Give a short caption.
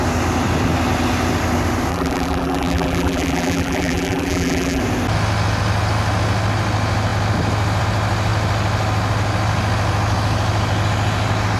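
Mobile tracked sand screening plant running: its engine and vibrating screen make a loud, steady mechanical drone with a low hum.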